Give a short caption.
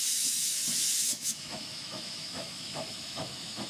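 Miniature-gauge steam locomotive with a loud, steady hiss of escaping steam.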